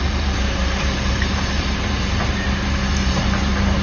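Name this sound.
heavy machinery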